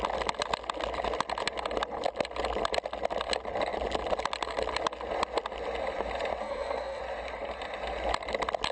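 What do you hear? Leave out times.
Single-speed 29er mountain bike ridden over a rough dirt singletrack: a continuous rumble and rattle of tyres and frame over the ground, with frequent small knocks and a low wind buffeting.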